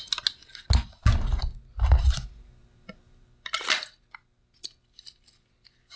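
A bayonet being gripped and tugged in its scabbard to test its retention: a few dull thuds of handling in the first couple of seconds, then a sharp click a little before four seconds in and some faint ticks.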